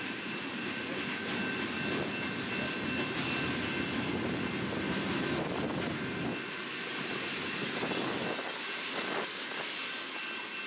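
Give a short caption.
CN mixed freight train's cars rolling past on jointed track, wheels clacking steadily with a thin, continuous wheel squeal.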